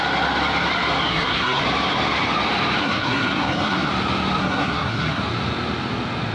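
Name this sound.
bus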